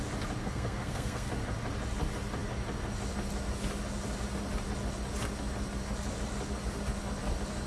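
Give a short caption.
Laundromat machines running: a steady mechanical hum of front-loading washers.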